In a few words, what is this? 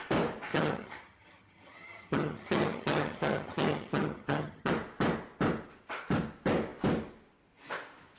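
hammer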